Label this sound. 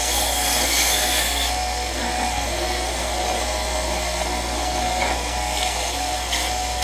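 belt grinder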